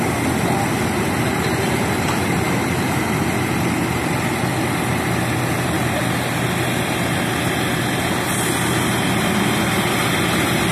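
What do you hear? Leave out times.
Mercedes-Benz OH 1526 coach's rear-mounted diesel engine idling steadily.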